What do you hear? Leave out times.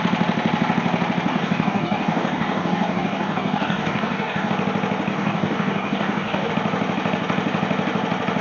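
Small go-kart engine running with a steady, fast putter.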